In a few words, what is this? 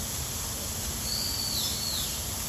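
bird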